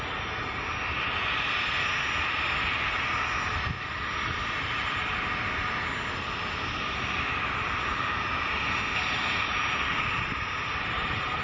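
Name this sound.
jet airliner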